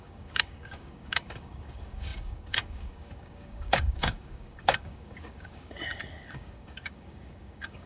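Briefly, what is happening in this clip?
Irregular sharp clicks of a caulking gun's trigger and plunger being worked while sealant is squeezed around a chimney pipe's roof flashing.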